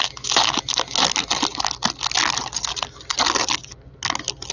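Foil wrapper of a Panini Prizm basketball card pack being torn open and crinkled by hand: dense crackling for about four seconds, a short pause, then a few more crinkles near the end.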